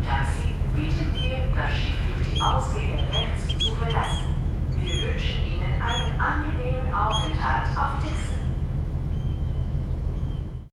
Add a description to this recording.
Soundscape of my visit to the island Texel made for World Listening Day, July 18th 2020, As many people I spend this summer holiday within the borders of my own country, rediscovering the Dutch landscape.